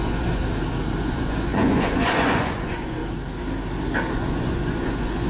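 Grapple truck's diesel engine running steadily while its loader works, with a loud crash about one and a half seconds in as tree limbs drop into the steel dump body, and a smaller knock a couple of seconds later.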